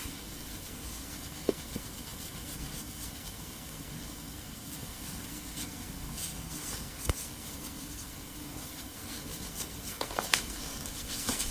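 A hand rubbing and stroking a cat's fur: faint scratchy rustling over a low steady hum, with two soft clicks, and the rubbing louder for a few seconds near the end.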